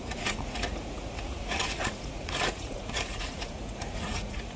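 A wooden stick scraping and prodding through mud and stones in a shallow stream bed, in a handful of short, irregular scrapes.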